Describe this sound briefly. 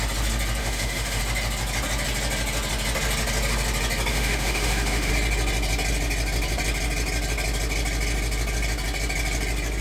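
Bullnose Ford pickup's engine idling steadily with a deep rumble through a freshly welded custom exhaust with a Thrush muffler.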